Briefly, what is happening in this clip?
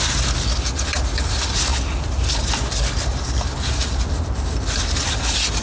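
Gloved hands rubbing and fumbling as an ignition coil pack is worked into place on the engine, with a few short sharp clicks and knocks scattered through, over a steady low hum.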